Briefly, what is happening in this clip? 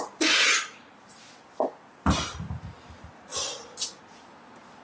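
Two loud, sharp exhales.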